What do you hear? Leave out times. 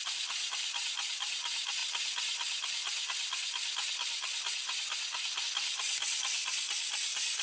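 Single-cylinder compressed-air engine running, its air exhaust hissing in quick, even puffs.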